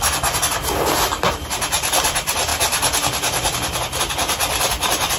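Edge of a scissor blade scraping at the scratch-off coating on a paper card: faint, fast scratching strokes, with a single click about a second in.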